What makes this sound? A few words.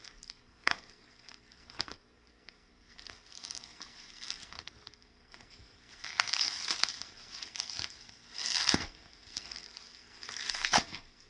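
plastic packaging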